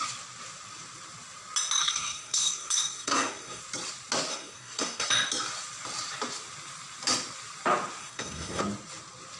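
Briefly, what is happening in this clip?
Diced ham and vegetables sizzling in butter and oil in a large stainless steel pan, with a metal spatula scraping and knocking against the pan in irregular clusters as the food is stirred.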